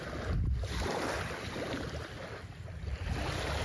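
Small waves lapping and washing onto a sandy shore, swelling and fading, with wind buffeting the microphone; a gust about half a second in is the loudest moment.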